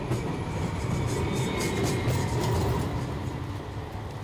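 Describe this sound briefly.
CAF streetcar running past on its rails.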